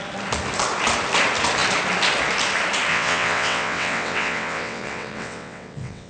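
Audience applauding, building quickly in the first second and fading away over the last couple of seconds.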